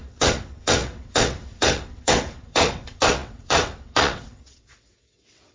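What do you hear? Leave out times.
Stiff cake batter of cornmeal and wheat flour being stirred hard by hand.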